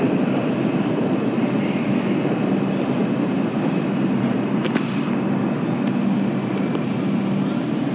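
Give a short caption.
A Bombardier R142 subway train running through the tunnel and into a station, heard from inside the car: a steady rumble of wheels on rail.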